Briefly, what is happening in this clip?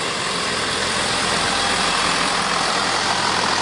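Class 158 diesel multiple unit running at low speed, its diesel engine running steadily.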